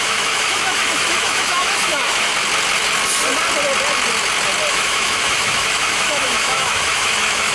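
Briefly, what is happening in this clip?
Diesel engine of a heavy tow truck idling steadily, changing abruptly a few times.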